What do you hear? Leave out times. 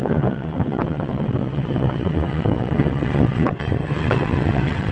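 Steady running noise of a motorbike ridden alongside a moving passenger train, mixed with the rumble of the coaches rolling on the track. A faint high steady tone comes and goes a few times.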